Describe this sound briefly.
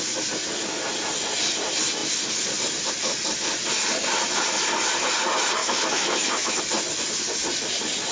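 Gravity-feed air spray gun hissing steadily as it sprays DAP Weldwood contact adhesive.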